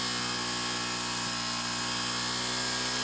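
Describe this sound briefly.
Hero Glamour motorcycle's single-cylinder engine held at raised revs, its exhaust blowing into a large balloon fitted over the silencer.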